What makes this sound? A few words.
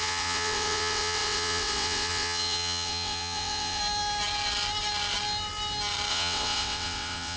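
router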